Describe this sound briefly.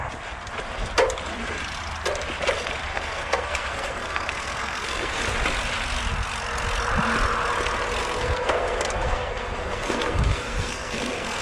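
Mountain bike being ridden on dirt singletrack: a steady rush of tyre noise and wind on the microphone.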